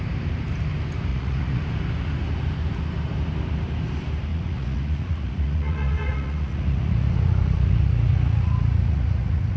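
Low, steady rumble of road traffic that swells louder between about six and a half and eight and a half seconds in as a vehicle passes, with a short horn toot about five and a half seconds in.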